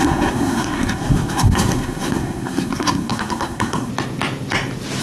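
Scratch-off lottery tickets in a stack flicked one by one under a thumb: a couple of scattered paper ticks, then a quick run of about eight crisp ticks in the second half.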